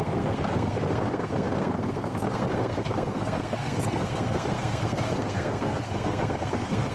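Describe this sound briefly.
Touring motorcycle riding at road speed, heard from a camera mounted on the bike: a steady engine drone under wind and road noise.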